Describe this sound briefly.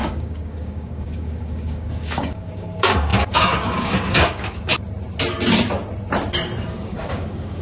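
Stainless steel cookware being handled.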